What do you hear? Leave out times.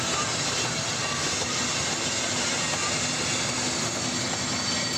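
Casey Jr. Circus Train, a small amusement-park train, running along its track: a steady rumble with wheels clattering on the rails.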